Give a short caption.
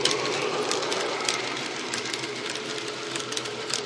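Dapol Class 73 model locomotive's DCC sound decoder, playing a Legomanbiffo sound file through an EM1 speaker.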